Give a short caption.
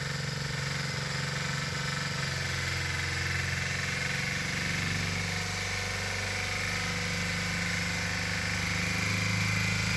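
Lombardini 8 hp single-cylinder engine of a Valpadana walk-behind cultivator running steadily as it tills soil.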